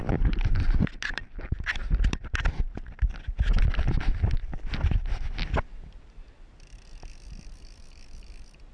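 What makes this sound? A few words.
microphone handling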